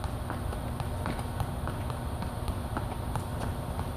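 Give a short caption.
Football being juggled in kick-ups.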